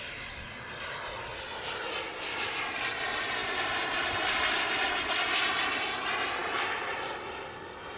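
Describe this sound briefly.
Radio-controlled model airplane's motor whining overhead as it flies past.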